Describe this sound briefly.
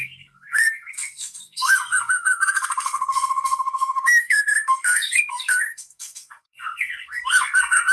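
Male white-rumped shama singing.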